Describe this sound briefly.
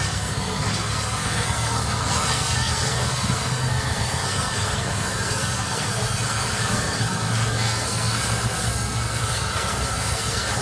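Two Bulleid Pacific steam locomotives, rebuilt 34053 leading, working a train with steam hissing and a low rumble.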